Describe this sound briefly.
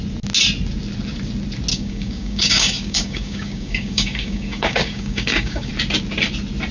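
Hands working a bicycle tyre and inner tube onto a wheel rim: irregular clicks, taps and rustles of rubber and metal.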